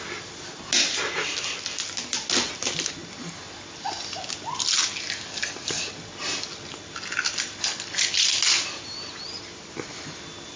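Scattered sharp clicks and crackly rustling as a small child handles and tears the peel of a small orange, with a couple of short rising squeaks about three and a half seconds in.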